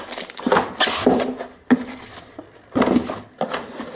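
Hands lifting small accessories out of a foam-lined cardboard box and setting them down on a table: a series of short rustles and light knocks, the sharpest a little over a second in.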